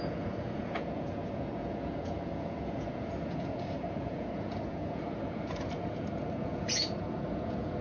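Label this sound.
room hum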